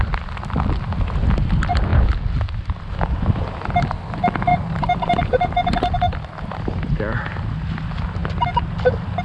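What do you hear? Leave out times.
Minelab X-Terra Pro metal detector giving short runs of steady mid-pitched target tones, some pulsing, over crunching wood-chip mulch as a target is found. Later come scraping and crunching of digging in the mulch, with faint high chirps.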